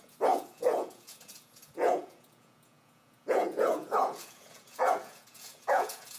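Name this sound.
dog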